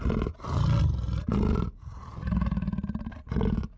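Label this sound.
big cat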